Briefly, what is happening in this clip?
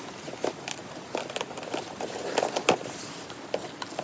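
Hands handling a leather crossbody handbag and its detachable strap. Soft rustling and rubbing of leather, with irregular light clicks and taps from the metal strap clips and hardware.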